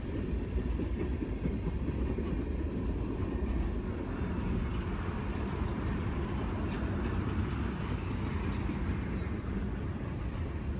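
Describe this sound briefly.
Freight train of tank cars and open hopper cars rolling past close by: steel wheels clicking over the rail joints in a steady clickety-clack over a continuous rumble.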